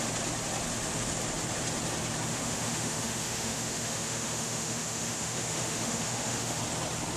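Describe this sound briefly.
Farmall tractor engine running steadily, driving an old corn sheller as ears of corn are fed in: an even engine hum under the sheller's steady machinery noise.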